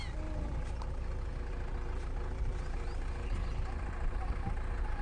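Mahindra Thar CRDe's four-cylinder diesel engine idling steadily under a low rumble while the vehicle stands with one rear wheel articulated.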